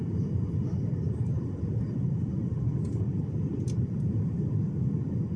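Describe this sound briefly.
Steady low roar of a Boeing 737's engines and airflow heard inside the passenger cabin on final approach, with a few faint high clicks.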